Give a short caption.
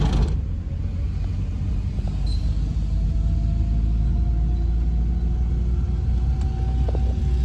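Car cabin noise while driving on a wet road: a steady deep rumble of road and engine noise with a faint whine slowly rising in pitch.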